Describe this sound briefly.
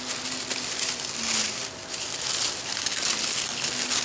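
Ribbon and fabric mesh rustling and crinkling under the hands, a continuous run of small scrapes and crackles as ribbon pieces are gathered into clusters and tucked into the mesh wreath.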